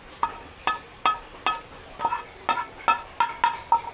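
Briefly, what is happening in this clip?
A spatula scrapes and knocks fried spice paste out of a wok into a pot of broth.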